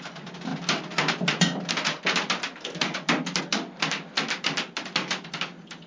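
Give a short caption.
Dense, irregular clicking and crackling.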